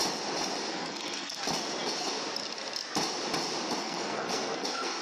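School band-melam percussion: side drums and cymbals playing a dense, continuous beat, with heavier bass-drum strokes about every second and a half.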